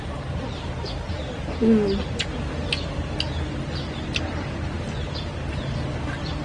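Small birds chirping again and again in short high calls mixed with sharp ticks, over a steady low background noise. About one and a half seconds in, a brief low bird call stands out as the loudest moment.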